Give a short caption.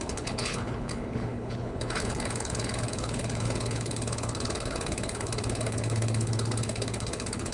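Freehub of a Mercury S5 carbon disc wheel clicking as the wheel spins freely.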